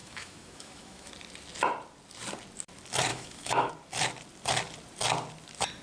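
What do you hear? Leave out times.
A metal spoon and food knocking, clinking and scraping against a glass bowl while a chopped spinach, onion and herb filling is mixed.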